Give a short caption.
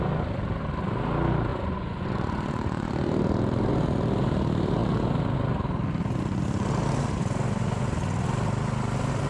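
Small minibike engine running hard in a race, its pitch rising and falling as the throttle opens and closes.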